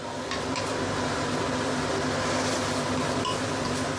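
Sweet potato leaves frying in a stainless steel pan, stirred and scraped with a wooden spatula over a steady sizzle. A few sharp knocks of the spatula against the pan, each leaving a short metallic ring.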